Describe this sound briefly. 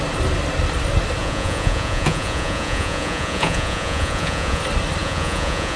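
Cutlery clinking against plates a few times over a steady low rumble of background noise.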